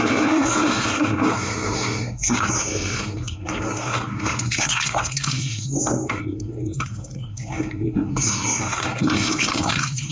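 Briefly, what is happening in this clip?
Water splashing and pouring in irregular bursts, with a few sharp knocks.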